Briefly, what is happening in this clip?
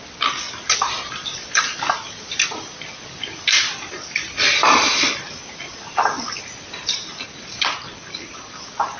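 Close-up eating sounds: wet chewing and lip smacks, with light clicks of fingers mixing rice and fish curry in a steel plate. The sounds are short and irregular.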